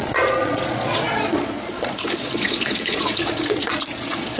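Water poured in a thin stream into a stainless steel pot of shredded chicken frying in butter, while a spoon stirs and scrapes against the pot. A knock on the pot rings out near the start, and another comes near the end.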